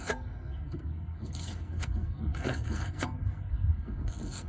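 Metal putty knife scraping excess wood filler off a wooden porch railing: several short scrapes and knocks of the blade against the wood.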